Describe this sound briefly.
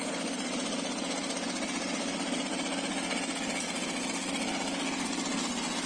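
Hitachi mini excavator's diesel engine running steadily, with a droning tone that fades out and comes back several times.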